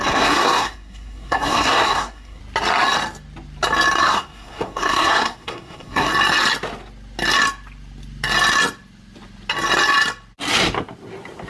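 A long-handled metal scraping tool pushed in repeated strokes across wet, muddy concrete, about ten rasping scrapes roughly one a second.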